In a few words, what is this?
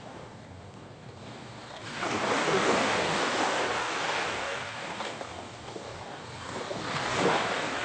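ocean waves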